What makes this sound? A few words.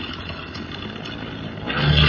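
string trimmer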